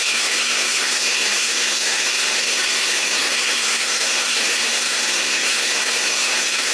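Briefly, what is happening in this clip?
Iroster600 roasting machine running steadily mid-roast: an even motor and fan whir with a steady hum and no cracks or pops.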